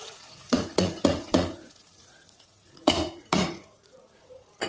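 Hot oil tempering sizzling briefly as it meets the adai batter, dying away within the first half second. Then a metal spoon stirs it in, knocking and scraping against the metal bowl: four sharp clinks in the first two seconds and two more about three seconds in.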